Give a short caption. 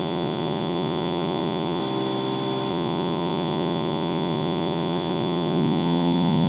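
Haas VF-6 50-taper CNC milling machine cutting 4140 pre-hard steel under flood coolant: a steady hum of several tones from the spindle and cutter over the hiss of the coolant spray.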